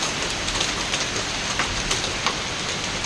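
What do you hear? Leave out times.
Heavy rainstorm pouring steadily, with many short sharp ticks of drops striking hard surfaces.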